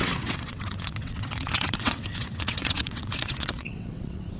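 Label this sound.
crickets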